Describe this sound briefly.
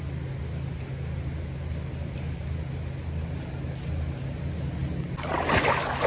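A steady low hum with a few faint clicks.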